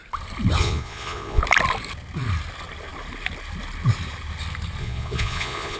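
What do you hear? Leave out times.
Seawater sloshing and splashing around a camera held at the sea surface.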